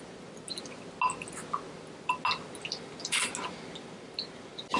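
Close-miked wet eating sounds: chewing and smacking on buttery seafood boil, with a few sharp wet clicks about a second in, at about two and a half seconds, and near three and a half seconds. Near the end the background hiss steps up suddenly.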